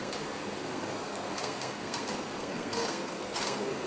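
Laptop keyboard being typed on: about a dozen irregular key clicks, thickest in the second half, over steady hiss.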